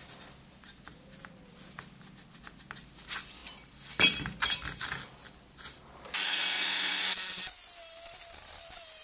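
Rusty pressed-steel toy parts handled with light clicks, then set down with a loud clatter about three and a half seconds in. After a brief loud rushing noise, a small handheld rotary tool fitted with a sanding drum runs with a steady high whine beside the rusty steel toy body.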